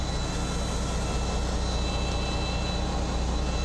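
Fishing boat's engine running steadily: a low even hum, with a faint steady high whine over it.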